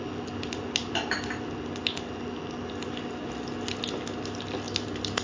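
Whole dried red chillies, cumin and fenugreek seeds sizzling in hot mustard oil for a tadka, with irregular small pops and crackles over a steady low hum.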